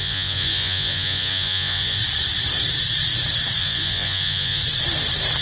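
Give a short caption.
Steady high-pitched insect chorus, unbroken throughout, with a low rumble underneath.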